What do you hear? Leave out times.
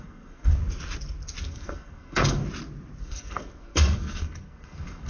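A series of irregular knocks and thumps.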